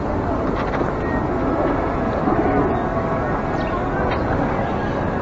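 Pigeons cooing over a steady outdoor background hum. The clearest coo comes about halfway through.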